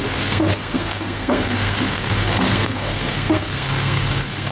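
Sliced onions and crushed garlic sizzling in hot oil in a non-stick frying pan, stirred with a wooden spatula that scrapes and taps the pan several times.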